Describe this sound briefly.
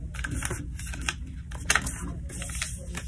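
A sheet of paper being folded by hand: faint rustling with small creasing clicks as the flap is pressed toward the centre crease.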